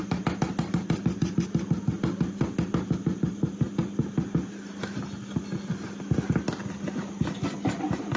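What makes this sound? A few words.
wire brush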